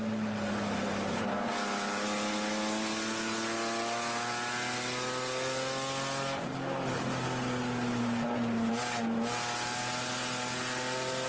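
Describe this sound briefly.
A 1989 BMW 325i E30 race car's inline-six engine at full throttle, heard from inside the cabin.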